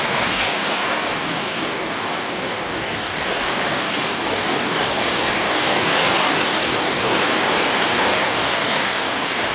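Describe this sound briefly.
Sea waves washing in among rocks on the shore.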